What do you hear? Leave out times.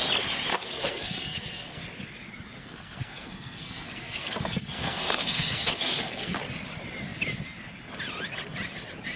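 Radio-controlled Clod Buster-style monster trucks racing on dirt: their electric motors whine, rising and falling in pitch as they accelerate and ease off. Sharp knocks come as the trucks hit and land off the wooden ramps.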